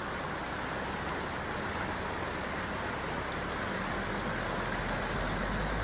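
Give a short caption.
Land Rover Discovery wading through a river.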